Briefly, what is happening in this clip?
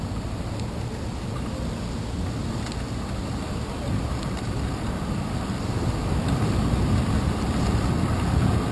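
Steady wind and road noise picked up by a handlebar-mounted GoPro Hero 2 on a bicycle riding over wet city streets, mixed with the sound of motor traffic.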